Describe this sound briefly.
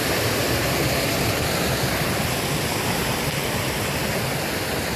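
Valley stream rushing over rocks.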